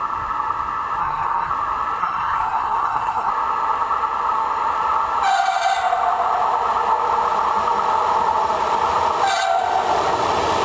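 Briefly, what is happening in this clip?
Electric passenger train with double-deck coaches approaching and passing close at speed, its wheels rumbling and clattering on the rails; a horn sounds as it approaches.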